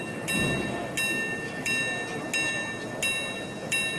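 French miniature carriage clock's repeater striking the hours on its gong after its repeat button is pressed. Six even strikes, each ringing on, about two-thirds of a second apart, counting out the hour.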